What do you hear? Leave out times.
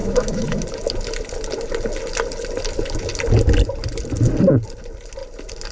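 Muffled underwater water noise picked up by a submerged camera, with a steady wash and bubbling, swelling louder a couple of times.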